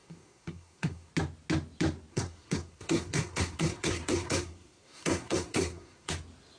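A mallet tapping repeatedly on the steel action and trigger unit of a Gamo Swarm air rifle held in a bar clamp. There are about eighteen sharp taps at roughly three a second, starting about half a second in, with a brief pause around four and a half seconds in, and they stop a second or so before the end.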